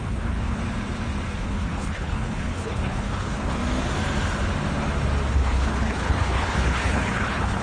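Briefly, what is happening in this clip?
Road traffic.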